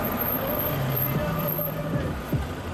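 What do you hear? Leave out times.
Road traffic on a city street: motor vehicle engines running close by.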